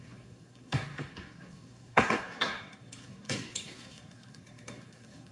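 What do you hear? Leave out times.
Kitchen dishes, pans and utensils clinking and knocking.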